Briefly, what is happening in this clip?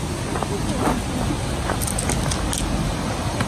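Steady rushing of a creek beneath a wooden footbridge, with scattered sharp taps of footsteps and a trekking pole on the wooden boards.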